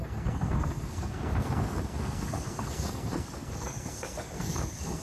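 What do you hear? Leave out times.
Moving passenger train, a steady rumble of wheels on rail.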